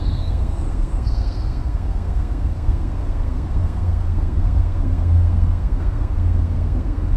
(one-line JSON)
{"title": "Praha, new jewish cemetery", "date": "2011-06-23 13:52:00", "description": "soundscape at new jewish cemetery. sounds of the nearby container station in the background", "latitude": "50.08", "longitude": "14.48", "altitude": "275", "timezone": "Europe/Prague"}